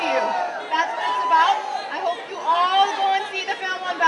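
Speech with crowd chatter: several voices, some fairly high-pitched, rising and falling, with no other sound standing out.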